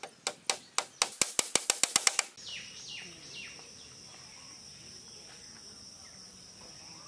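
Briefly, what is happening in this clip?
Outdoor insect and bird ambience: a steady high-pitched insect drone with a few short falling bird chirps.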